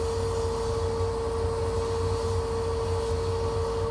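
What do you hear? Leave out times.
Laser cutter running as it cuts a wooden sheet: a steady machine hum with a constant mid-pitched whine and a low rumble.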